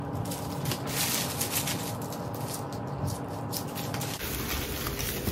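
Light rustling and crinkling of artificial flowers and their wrapping being handled, irregular and continuous, over a faint steady hum that stops about four seconds in.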